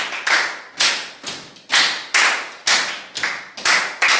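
A group of people clapping hands together in unison in a repeating rhythm, about two claps a second, some coming in quicker pairs.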